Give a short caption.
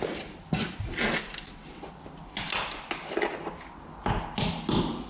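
Scattered knocks and clicks from a plastic engine oil container being handled at the engine of a Massey Ferguson 35X tractor while it is refilled with oil.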